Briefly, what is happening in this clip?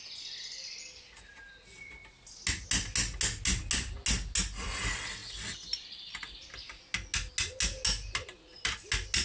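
Hand tools clicking and knocking on the metal housing of a small vintage Miller air compressor as it is taken apart.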